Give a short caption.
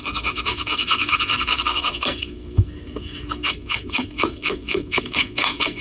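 Foam ink blending tool with a wooden handle scrubbing ink onto the edges of a paper card.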